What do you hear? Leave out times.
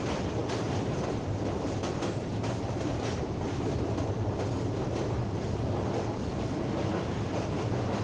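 Pakistan Railways Rehman Baba Express passenger train running along the line, heard from beside the carriage: a steady rumble of wheels on rails with the clickety-clack of wheels passing over rail joints.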